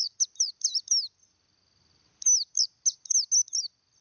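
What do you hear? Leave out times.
Male buxtoni white-eye calling.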